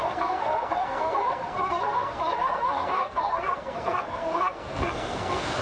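A dense chorus of California sea lions calling over one another, many overlapping rising-and-falling calls with no gaps, over the wash of breaking surf.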